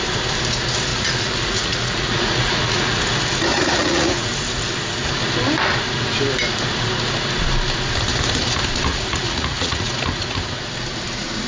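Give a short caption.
Diced onion sizzling in fat in a stainless steel frying pan, stirred and scraped with a silicone spatula.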